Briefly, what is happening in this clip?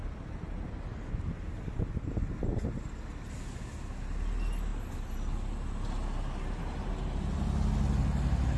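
Engine and road noise of a city bus heard from inside as it drives.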